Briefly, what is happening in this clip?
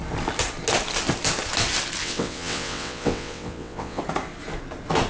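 Hands handling and opening a Topps Clearly Authentic baseball card box and its plastic packaging: irregular taps, knocks and scrapes of cardboard with rustling of plastic.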